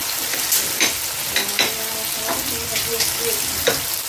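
Thick tomato sauce frying in oil in a frying pan, sizzling steadily, with a few sharp pops scattered through it.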